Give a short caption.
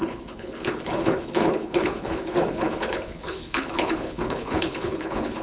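Ratchet socket wrench clicking in rapid runs as M8 bolts are driven into a steel door hinge, with a short pause part-way through.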